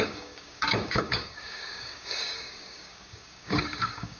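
A hot glue gun knocking and clattering against its homemade stand as it is slid in and handled: a single knock, a quick cluster of knocks about half a second in, and a few more near the end.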